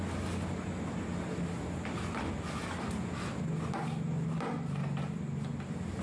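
Hands kneading and squeezing a wet dough of soaked floating fish pellets in a plastic bowl, mixing fishing bait. A few sharp knocks land about two, two and a half, three and a half and four and a half seconds in and again near the end, over a steady low hum.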